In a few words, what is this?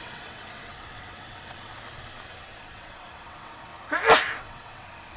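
heat gun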